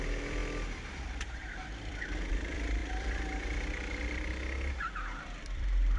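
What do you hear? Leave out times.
Hire go-kart's engine, heard from the kart itself, climbing in pitch as it accelerates and dropping back again, several times over.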